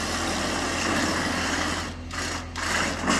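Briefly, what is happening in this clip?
Cordless drill driving a drill-mounted metal-shear attachment, cutting lengthwise through a corrugated steel roofing panel.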